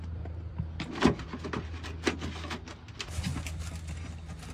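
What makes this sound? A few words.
sheet metal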